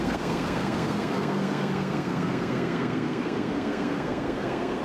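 Four Yamaha 400 hp outboard motors driving a center-console fishing boat at speed: a steady low engine drone under the rush of hull spray. The engine pitch falls a little midway as the boat goes by.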